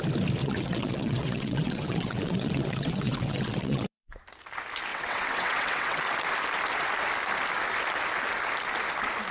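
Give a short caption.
Sizzling, like food frying in a pan.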